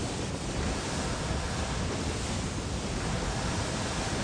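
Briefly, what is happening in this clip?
Steady, deep roar of a burning oil well blowout, its flames and the water jets aimed at it making one unbroken rush of noise that is heaviest in the low end.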